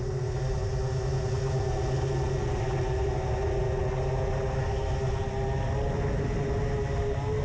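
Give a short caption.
FPV quadcopter's brushless motors and propellers whirring.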